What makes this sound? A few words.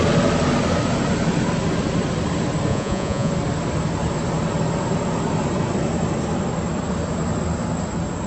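engine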